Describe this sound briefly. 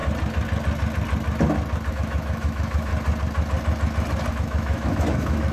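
The single-cylinder diesel engine of a công nông three-wheeled farm truck idling steadily with a rapid, even chugging.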